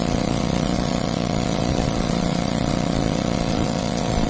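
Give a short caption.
Outrigger fishing boat's engine running steadily.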